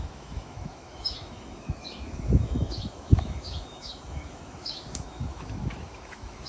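Small birds chirping: short high calls, several in a few seconds, over faint outdoor background noise. A few low thumps, the loudest about two and a half and three and a half seconds in.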